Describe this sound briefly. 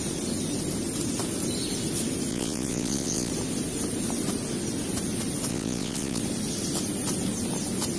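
Steady outdoor rural ambience: an even low background noise with faint scattered light ticks and insects chirring high up.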